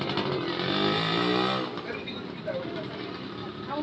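A motor vehicle engine goes by, rising slightly in pitch and loudest in the first half before it cuts away just before two seconds in. People are talking around it.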